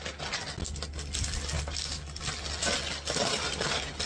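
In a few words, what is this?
plastic bag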